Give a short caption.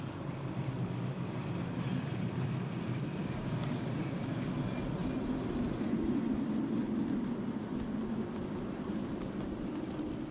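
Miniature railway train running on the track: the rumble builds up, peaks and eases away.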